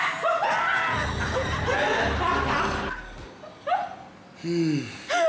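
Young women laughing and giggling in loud, high-pitched bursts, with a low rumble under the laughter for a couple of seconds and a lower voice briefly near the end.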